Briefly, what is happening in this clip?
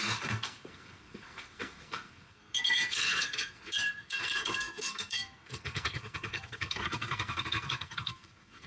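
Steel band saw blade scraping and rattling against the metal wheels and frame as it is threaded by hand onto a homemade band saw built from old car hubs. It comes in several rasping bursts.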